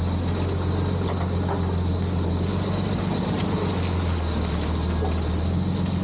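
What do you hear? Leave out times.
Dodge M37 truck's flathead six-cylinder engine running at low speed as the truck crawls along a dirt trail, its engine speed dipping and rising a little a few times.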